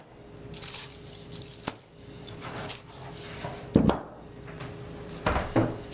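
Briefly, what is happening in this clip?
Hands unpacking a hard carry case: plastic wrapping and packing rustling.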